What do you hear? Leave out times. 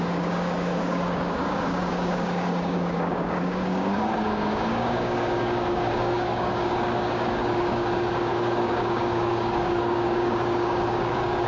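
Kawasaki SX-R 1500 stand-up jet ski's four-cylinder engine running steadily underway.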